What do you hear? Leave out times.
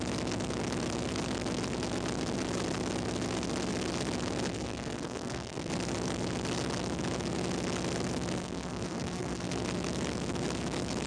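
Vintage open-cockpit biplane's radial engine running steadily in flight, heard from the open cockpit with heavy wind rush over the microphone.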